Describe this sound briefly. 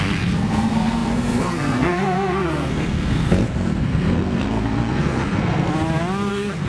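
Several motocross dirt bikes running on the track, their engines revving up and down as they accelerate and shift.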